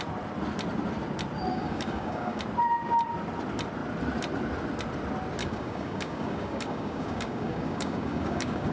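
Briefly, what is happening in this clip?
An emergency vehicle's siren wailing.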